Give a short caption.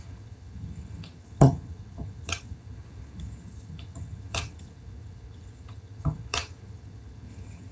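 Diamond-painting drill pen picking up drills and pressing them onto the canvas.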